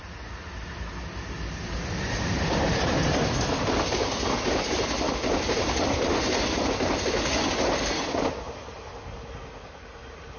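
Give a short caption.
Mugunghwa-ho passenger train passing close by on the rails. A rumble builds.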